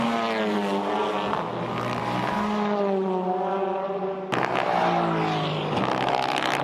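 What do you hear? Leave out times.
Race car engines accelerating through a corner, their pitch climbing and dropping with each gearshift.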